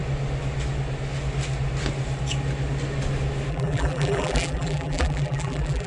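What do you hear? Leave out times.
Steady low hum of household room tone, with a few light knocks and clicks.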